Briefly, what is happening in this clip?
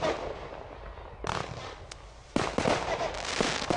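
Consumer (Class C) aerial fireworks going off: a rapid string of launch thumps, bursts and crackling.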